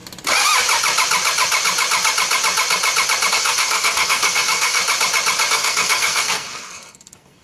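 Starter motor cranking a Mitsubishi 4D56 four-cylinder diesel in an even rhythmic beat, about eight a second, for about six seconds, then stopping: the engine turns over but never fires, a cranking no-start.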